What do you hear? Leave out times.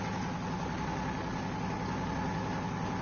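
Diesel train running steadily, heard from the cab: a constant engine drone with wheel-on-rail rumble underneath.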